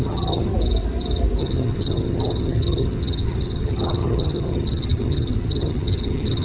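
Insects chirping in an even, steady pulse, high-pitched and faint, over a low rumble.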